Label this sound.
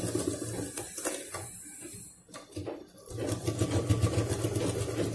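sewing machine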